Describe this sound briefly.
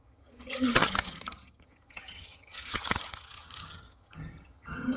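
Plastic toys knocking and rattling as a toddler handles them.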